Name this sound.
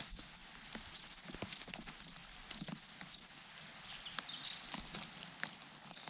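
nestling birds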